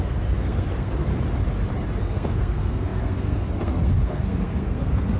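Outdoor street background noise: a steady low rumble with wind on the microphone and a few faint soft knocks.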